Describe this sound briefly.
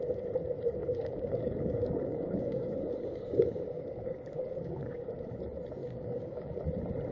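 Underwater noise picked up inside a camera's waterproof housing on a scuba dive: a steady muffled rushing, with bubbling from a diver's regulator.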